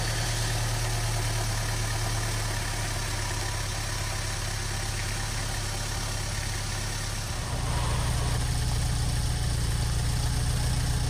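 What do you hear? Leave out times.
2018 Mercedes-Benz C300's turbocharged 2.0-litre four-cylinder cold-starting at about −29 °C, heard from behind at the exhausts.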